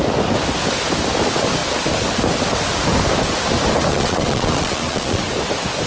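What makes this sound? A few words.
wind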